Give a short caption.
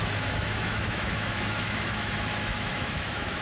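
300-horsepower outboard motor running at cruising speed with the boat under way, over the rush of the wake.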